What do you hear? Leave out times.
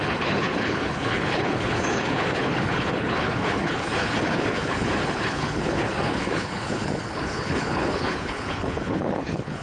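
Freight train of refrigerated juice boxcars rolling across a railroad bridge: a steady rumble with the wheels clattering over the rail joints.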